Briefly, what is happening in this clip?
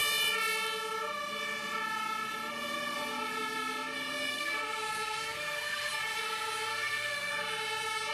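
Fire engines' German two-tone sirens (Martinshorn) sounding, switching back and forth between a high and a low note, over the noise of the trucks' engines.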